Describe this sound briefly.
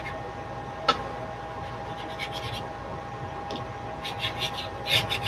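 Watercolor brush scrubbing wet paint across watercolor paper in several runs of short, quick strokes, with two sharp taps in between.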